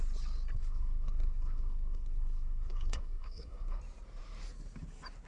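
Car cabin rumble with a pug panting. The rumble drops away about three and a half seconds in, leaving the panting quieter and more open.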